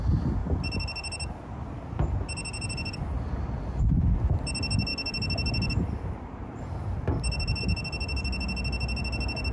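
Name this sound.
induction heater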